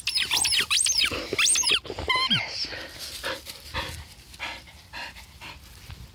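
Belgian Shepherd (Groenendael) dog panting close by after running in for the ball. The first two seconds hold high, quickly rising and falling squeals, and there is one falling squeal near the middle.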